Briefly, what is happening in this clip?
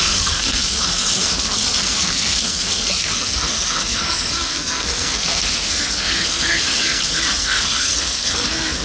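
Water gushing steadily, as when a hose washes down a duck yard.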